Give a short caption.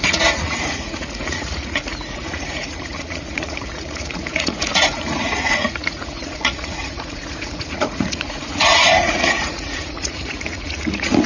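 Scattered metal clanks and scrapes of a long steel ladle and the lid on a large aluminium biryani pot as the rice is uncovered and stirred, a cluster of knocks early on and a few more later, over a steady low rumble.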